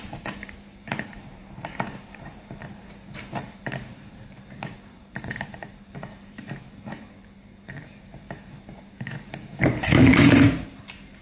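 African grey parrot's beak clicking and tapping against a clear acrylic puzzle box, in irregular single clicks, with a louder clatter about nine and a half seconds in and a quick run of clicks near the end.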